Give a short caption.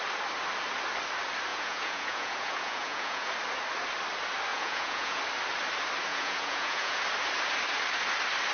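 Wind rustling through tree leaves.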